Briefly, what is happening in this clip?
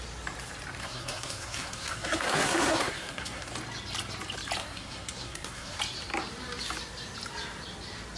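Water sloshing and dripping in a plastic bucket as a chicken is washed by hand.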